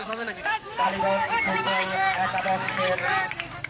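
Crowd of spectators at an outdoor football match talking and calling out over one another, several men's voices overlapping, getting louder about a second in.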